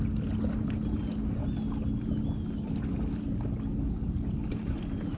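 Steady low lakeside rumble of wind and water with a constant low hum under it, and a few faint, short, high chirps and light ticks scattered through it.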